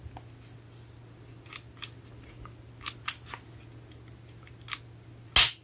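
Polymer80 PFC9 pistol's trigger and action being worked unloaded: a few faint ticks, then one sharp metallic click about five and a half seconds in.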